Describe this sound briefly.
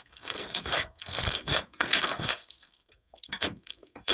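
Thick green slime with small beads mixed in being stretched, pressed and poked by hand, giving irregular crackles and sharp pops as trapped air pockets burst.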